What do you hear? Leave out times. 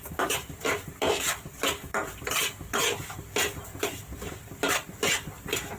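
Steel spatula scraping and knocking against a nonstick kadai while stirring dry semolina as it roasts for upma.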